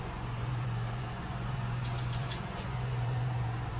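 Passenger boat's engines running with a steady, loud low drone, heard inside the wheelhouse. A few short faint clicks come about two seconds in.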